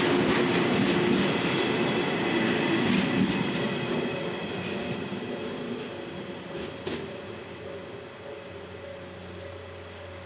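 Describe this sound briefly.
Yellow JR West 115-series electric train, Okayama depot set A16, passing close by as it pulls away, with wheels clattering over the rail joints. Its traction motor hum rises in pitch as it gathers speed.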